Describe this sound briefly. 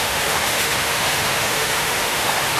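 Steady rush of water flowing in a shallow stream.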